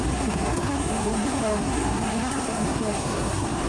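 Steady engine and road noise heard from inside the cabin of a Toyota van as it drives in traffic.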